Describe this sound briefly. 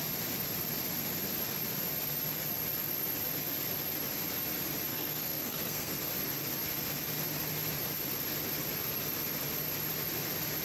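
Thread covering machines running: a steady whirring hum from the spinning spindles and take-up rollers, with a thin high whine over it.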